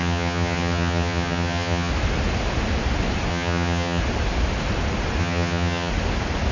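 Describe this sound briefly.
Steady, even rush of a large waterfall, with a deep low rumble under the hiss of falling water.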